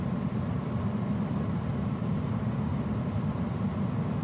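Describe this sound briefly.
Gas furnace running.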